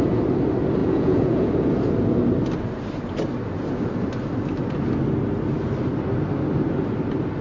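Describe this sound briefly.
Inside the cabin of a Fiat Panda with the 1.0 naturally aspirated three-cylinder petrol mild-hybrid engine, the engine and road noise run steadily at highway speed.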